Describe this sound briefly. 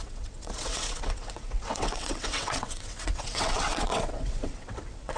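Clear plastic shrink-wrap crinkling and tearing as it is pulled off a box of trading cards by hand, in irregular rustling bursts.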